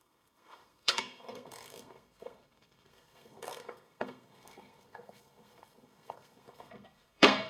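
Steel hand tools, a ratchet and sockets, clanking against the lathe's sheet-metal base: a few sharp metallic knocks with a short ring, the loudest near the end, and lighter clinks between.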